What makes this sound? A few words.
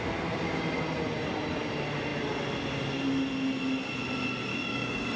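train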